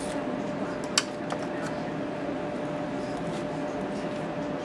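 Steady room hum with a faint held tone, with a sharp click just over a second in and a few lighter clicks after it as the foil and tinting tools are handled.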